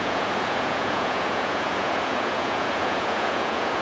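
Steady rushing roar of the Río Salinas in flood, an even, unbroken wash of water noise.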